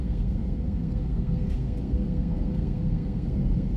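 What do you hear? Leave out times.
Steady low rumble inside an Airbus A320neo's cabin on the ground before takeoff, the engines and air conditioning running evenly with no spool-up, with faint scattered clicks.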